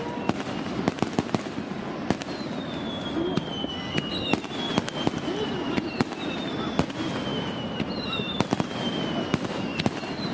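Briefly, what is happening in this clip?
Aerial fireworks going off: many sharp bangs and pops through the whole stretch.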